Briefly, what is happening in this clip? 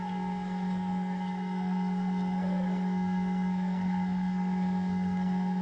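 Steady electrical hum of an egg incubator, a low drone with a fainter higher tone above it. A few faint, short high peeps come from hatching Chinese painted quail chicks now and then.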